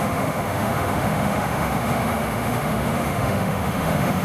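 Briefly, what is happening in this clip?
Farm tractor's diesel engine running steadily with a New Holland 688 round baler hitched, while the baler's tailgate is raised and lowered on the tractor's hydraulics.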